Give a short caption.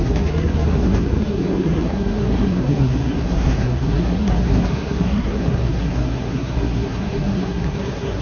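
Cabin sound of a New Flyer DE60LFR diesel-electric hybrid articulated bus, its Cummins ISL six-cylinder diesel and Allison EP50 hybrid drive running.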